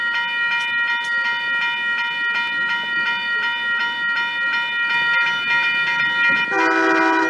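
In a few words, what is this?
crossing bell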